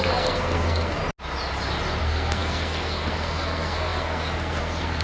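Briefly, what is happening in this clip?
Outdoor ambience: a steady rush of distant traffic.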